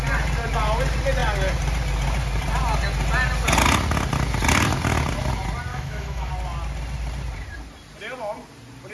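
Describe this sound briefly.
2021 Harley-Davidson Low Rider S.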